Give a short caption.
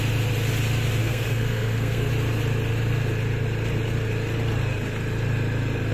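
Quad bike (ATV) engine running steadily under way, a loud, even low drone.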